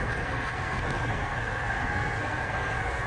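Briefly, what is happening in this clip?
Steady rush of wind over the microphone of a camera riding along on a road bicycle in a criterium race, with a faint steady whine through it.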